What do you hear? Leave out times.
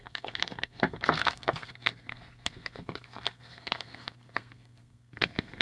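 Clear plastic bag crinkling and rustling in the hands in irregular bursts with short pauses, as it is handled and opened.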